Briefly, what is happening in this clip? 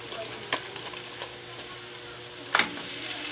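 Hot oil sizzling steadily in a steel wok as chopped aromatics and chilli fry.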